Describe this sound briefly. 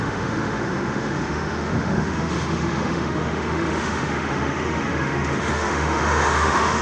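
Road noise of a car moving along a highway, heard from inside.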